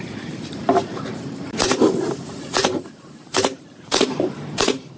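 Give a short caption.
Pneumatic nail gun firing nails into wooden boards: about nine sharp shots at uneven spacing.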